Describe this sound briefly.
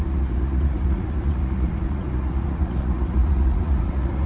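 Steady low rumble of a car driving in city traffic, heard from inside the cabin.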